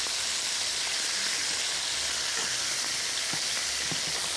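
Bone-in, skin-on chicken thighs sizzling steadily as they sear in a stainless steel frying pan, with a few light clicks of metal tongs against the pan.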